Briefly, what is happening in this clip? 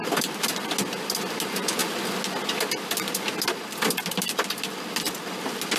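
Hail pelting a car's body: a steady rush of falling hail with many sharp, irregular hits on the metal.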